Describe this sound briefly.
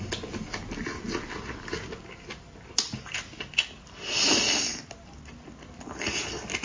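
Close-miked eating of braised octopus tentacle.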